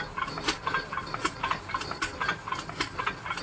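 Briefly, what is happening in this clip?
12 hp single-cylinder stationary diesel engine being hand-cranked to start.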